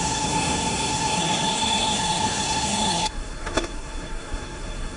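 Steady mechanical whine of a Boeing 777-200ER's systems under the wing during flap extension, several constant tones over a hum. It cuts off abruptly a little over three seconds in. A single sharp click follows, as the flap lever is moved in the cockpit.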